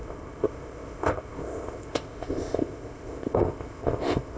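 Objects being handled: three sharp knocks, the loudest about three and a half seconds in, with light rustling between them.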